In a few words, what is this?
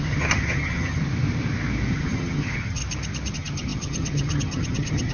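cricket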